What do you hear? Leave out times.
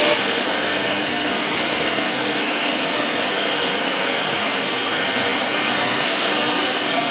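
Multi-spindle CNC router running, its spindle whining steadily while the bit routes grooves into a board.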